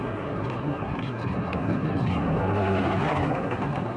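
Road traffic: a motor vehicle driving past, its engine and road noise swelling to a peak about three seconds in, then fading.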